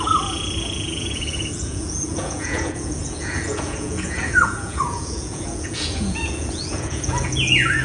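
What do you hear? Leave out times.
Several songbirds chirping and calling, with short downward-sweeping calls and fast high trills over a steady high insect-like hum.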